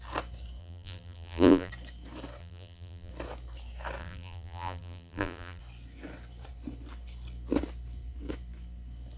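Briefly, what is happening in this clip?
Ice being bitten and chewed close to the microphone: a steady run of crisp crunches.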